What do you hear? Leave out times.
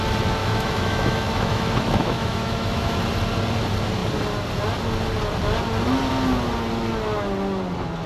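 Spec MX-5 (NC Miata) 2.0-litre four-cylinder engine under racing load, revs climbing steadily in each gear.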